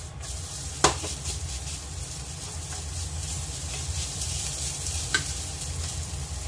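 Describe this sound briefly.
Fried rice sizzling in a frying pan as it is stirred and turned with a wooden spatula, over a steady low hum.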